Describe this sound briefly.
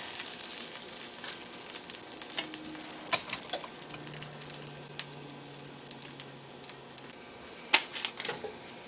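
Flour-dredged steak frying in oil in a nonstick skillet.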